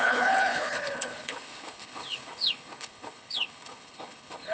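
Animal calls: a long, drawn-out pitched call, then a few short, high, falling peeps and faint ticks, then another long call starting near the end.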